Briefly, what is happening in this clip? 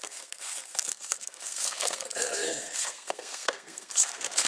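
Plastic shrink-wrap being torn open and crinkled off a sealed box of trading cards, a dense, irregular crackling.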